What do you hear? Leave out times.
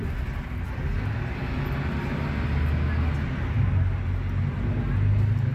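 Mercedes-Benz OM936LA six-cylinder diesel of an O500U city bus with Voith DIWA.6 automatic transmission running as the bus drives, heard from inside the passenger cabin.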